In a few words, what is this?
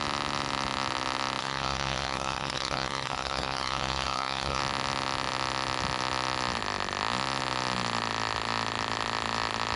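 model diesel engine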